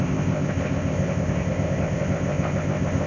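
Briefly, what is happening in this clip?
Rotary (Wankel) engine swapped into a Suzuki Samurai, running steadily at idle with its pitch wavering slightly now and then.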